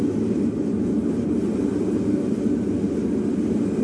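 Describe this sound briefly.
Metal-melting furnace burner running with a steady, even rumble, heating a crucible of copper pipe pieces until they melt for bronze casting.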